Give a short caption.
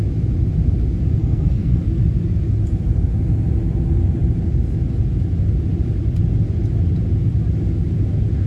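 Steady low rumble inside an airliner's passenger cabin during the descent to landing: engine and airflow noise heard through the fuselage.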